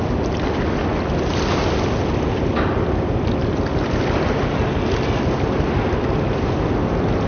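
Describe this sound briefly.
Steady low rumble of a ship's engines across the water, with a faint constant hum through it and wind on the microphone.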